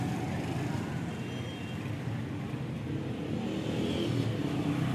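A steady low engine hum over general street noise, with a few faint clicks near the end.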